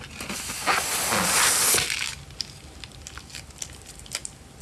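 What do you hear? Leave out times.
Rustling and crinkling as a rubber balloon full of pink sprinkles is handled and squeezed so the sprinkles pour out into a hand, in several separate bursts.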